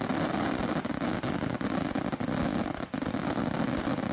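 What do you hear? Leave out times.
Italian daylight fireworks show firing a rapid, unbroken barrage of shells, the launches and bursts following so closely that they merge into one loud continuous noise with crackle running through it.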